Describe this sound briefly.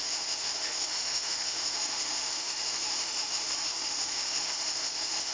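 Cylinder boring bar running steadily, its cutter taking a light, hit-or-miss cut in a two-stroke cylinder bore. A continuous high-pitched mechanical whir with a fine rapid ticking: the tool is only just starting to cut on one side, because the worn bore is not yet trued up.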